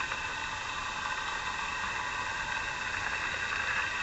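Steady underwater noise heard through a camera's waterproof housing: a faint, even hiss with a steady hum in it.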